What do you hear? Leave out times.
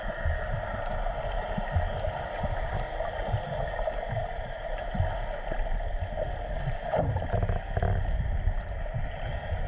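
Underwater water noise: a steady muffled rush with a low rumble and a faint steady hum.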